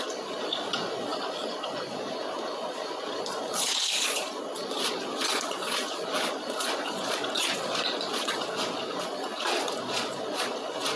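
Close-miked eating: chewing and wet mouth sounds, with small clicks and scrapes of a fork twirling spaghetti on a plastic plate. A single louder, breathy burst comes about four seconds in.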